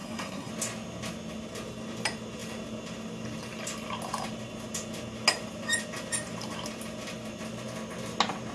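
Glass tumblers clinking and knocking lightly on a stone countertop while tea is poured from one glass into another, a few scattered clinks over a steady low hum.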